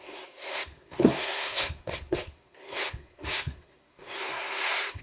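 Hands brushing and rubbing over a textured canvas and craft supplies: a series of scratchy swishes, each under a second, with a sharp one about a second in and a longer one near the end.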